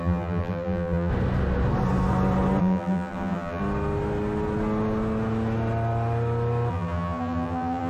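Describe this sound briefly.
Race car engine heard from inside the stripped, caged cockpit, pulling hard under full throttle.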